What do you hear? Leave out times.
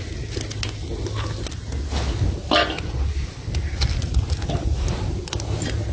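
Small twig fire crackling and popping in a steel fire bowl.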